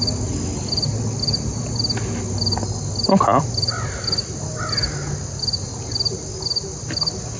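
Insects chirping in an even rhythm, about two high chirps a second, over a steady high buzz.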